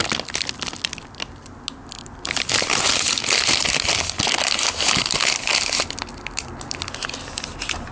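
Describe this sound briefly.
Paper fast-food wrapper crinkling and rustling as it is handled and opened. The sound comes in several loud bursts, with quieter stretches between.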